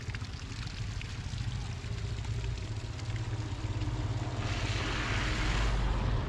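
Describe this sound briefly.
Car driving along a road.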